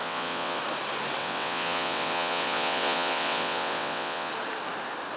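Ocean surf washing over rocks below, a steady rush that swells to its loudest midway and then eases.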